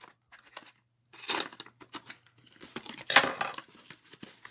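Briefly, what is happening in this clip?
Cardboard box and paper wrapping of a Kinder Joy egg being cut and torn open by hand: several bursts of tearing and crinkling with small clicks.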